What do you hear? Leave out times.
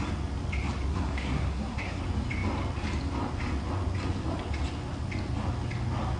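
A dressage horse's hooves beating on the soft sand footing of an indoor arena as it trots, a run of irregular dull thuds and scuffs over a steady low hum.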